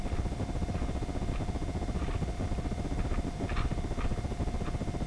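Muffled low rumble and hiss with a thin steady whine: the action camera's own recording noise and handling sounds rather than clear outdoor sound, with a few faint scattered ticks.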